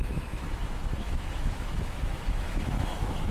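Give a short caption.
Heavy wind buffeting the microphone of a camera riding along on a bicycle in a large group of cyclists.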